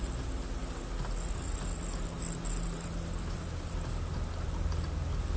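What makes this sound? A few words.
background noise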